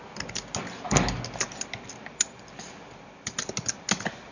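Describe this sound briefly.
Typing on a computer keyboard.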